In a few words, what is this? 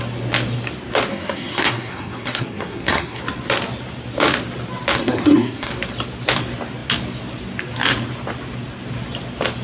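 chewing raw rice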